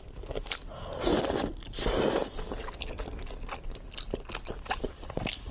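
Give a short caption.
Close-miked eating of spicy hot pot with chopsticks.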